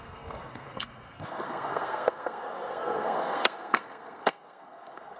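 Skateboard on concrete: the wheels roll with a rising grind from about a second in, and the board gives sharp clacks. The loudest crack comes about three and a half seconds in, as a trick is popped, followed by two more clacks.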